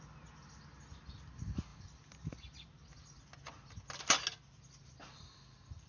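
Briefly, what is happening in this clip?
Coloured pencil scratching and tapping on notebook paper in many short strokes.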